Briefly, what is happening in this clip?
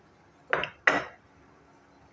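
Dough being rolled out with a wooden rolling pin on a marble countertop: a dozen or so sharp knocks and clinks at irregular intervals, with faint quiet in between.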